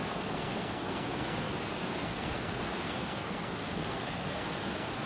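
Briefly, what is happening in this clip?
Rushing water of a waterfall and the river rapids below it, a steady loud noise of falling and running water.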